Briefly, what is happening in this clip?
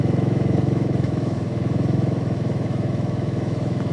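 Motorbike engine running steadily while riding.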